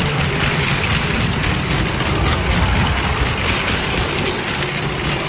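LEGO Maersk freight train 10219 running along plastic track, a steady rumble and hiss from its motor and wheels.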